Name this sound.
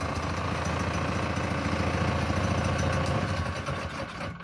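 golf cart engine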